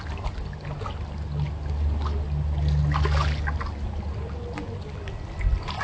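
Low wind rumble with small waves lapping at a rocky shore. About three seconds in, a hooked crappie splashes at the surface as it is reeled in, and a few sharp clicks come near the end as it is lifted out.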